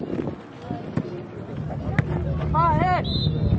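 Voices calling out across a youth soccer field over steady outdoor background noise. A loud, high yell comes about two and a half seconds in, followed at once by a short, high whistle blast.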